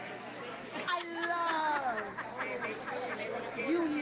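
People talking, with the chatter of a crowded dining room behind.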